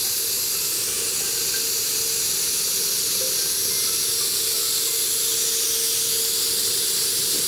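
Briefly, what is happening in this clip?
Gravity-feed spray gun hissing steadily as compressed air atomises clear coat onto the panel, over a faint steady low hum.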